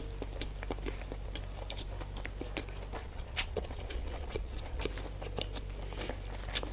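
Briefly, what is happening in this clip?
Close-miked chewing of a mouthful of schezwan fried rice eaten by hand, with many short wet mouth clicks and smacks. A steady low hum runs underneath.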